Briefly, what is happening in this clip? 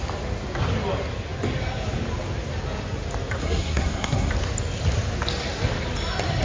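Table tennis balls being hit on bats and bouncing on tables in a large hall: sharp clicks at irregular intervals, over a background murmur of voices.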